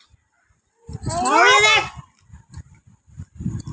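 A voice calling out once in a drawn-out, wavering cry lasting just under a second.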